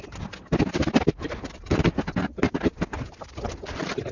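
Trowel working a bed of wet mortar on a concrete floor, with irregular scrapes, slaps and knocks as the mortar is spread and patted down for a tile.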